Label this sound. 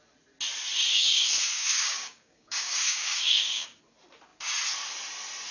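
airbrush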